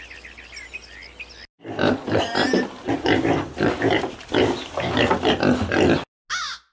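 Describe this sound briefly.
A string of short animal-sound clips, one after another.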